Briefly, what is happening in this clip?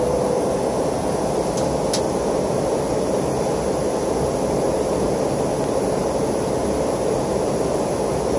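Steady, even engine and airflow noise of a jet airliner heard from inside the passenger cabin during descent.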